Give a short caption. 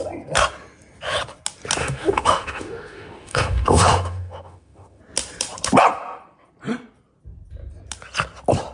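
French bulldog puppy with grill tongs in its mouth making odd, monkey-like cries, short yelps and whines in a string of separate bursts.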